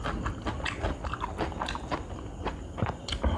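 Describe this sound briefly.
Close-up mouth sounds of a person chewing a mouthful of rice and curry.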